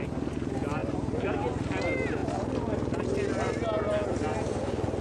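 Several people talking, unclear voices rather than clear words, over a steady low mechanical hum.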